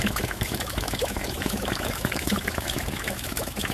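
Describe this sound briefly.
Steady rain falling, a dense patter of close drops over a constant wash, with water trickling and running.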